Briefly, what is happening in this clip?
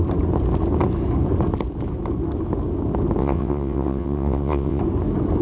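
Wind rushing over the microphone and road noise from a small vehicle rolling over concrete, with scattered clicks and rattles.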